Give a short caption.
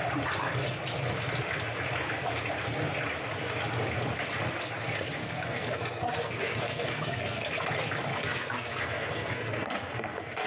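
Water from a kitchen tap running steadily into the sink and splashing as hands work under the stream.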